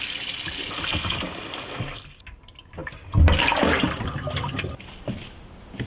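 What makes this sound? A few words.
kitchen tap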